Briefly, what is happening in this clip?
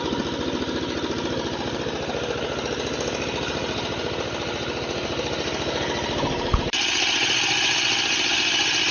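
Fishing boat's engine running steadily at sea.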